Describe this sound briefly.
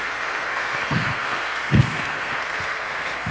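Audience applauding steadily, with a few low thumps among the clapping.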